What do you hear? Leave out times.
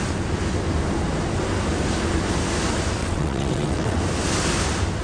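Wind buffeting the microphone over open river water.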